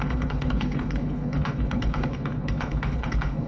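Computer keyboard keys clicking rapidly as Ctrl+Z is pressed over and over, about five undo presses a second, with a short break about a second in.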